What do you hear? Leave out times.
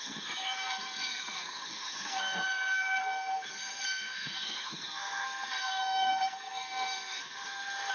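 CNC router spindle running with a steady high whine while its bit carves grooves into a wooden door panel. A hissing cutting noise rises and falls as the bit moves through the wood.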